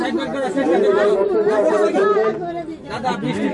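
A crowd of people, mostly women, talking and calling out at once in overlapping voices.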